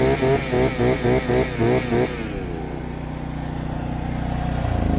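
A rhythmic pulsing sound, about four pulses a second, for the first two seconds. Then street traffic: a motor vehicle passes, its engine growing louder toward the end and its pitch falling as it goes by.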